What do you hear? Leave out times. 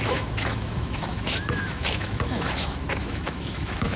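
Outdoor pickup basketball: shoes scuffing and stepping on the court, with a basketball bouncing in three sharp thuds.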